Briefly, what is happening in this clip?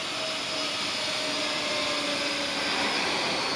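Railway station ambience.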